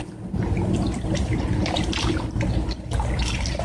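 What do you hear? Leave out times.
Small lake waves lapping and splashing irregularly against the stones of the shore, over a steady low rumble.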